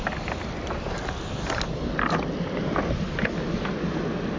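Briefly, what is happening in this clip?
Steady rush of fast-flowing canal water under heavy wind buffeting on the microphone, with scattered short clicks.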